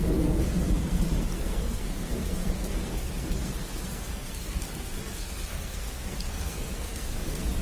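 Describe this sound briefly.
Steady rain with rolling thunder.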